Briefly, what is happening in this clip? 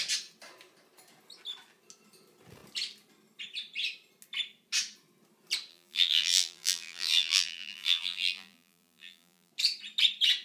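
Budgerigars chirping and chattering in irregular bursts, with wings flapping as the birds flutter and clamber about the cage. A faint steady hum runs underneath.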